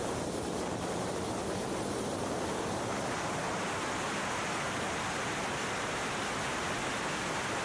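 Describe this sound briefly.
Wind rushing over the microphone of an open R300 track car at speed, with its engine faintly underneath.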